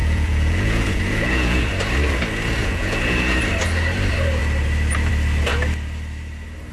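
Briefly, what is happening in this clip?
Turbocharged three-cylinder engine of a 2018 Can-Am X3 Turbo R side-by-side running under load, heard from the cab.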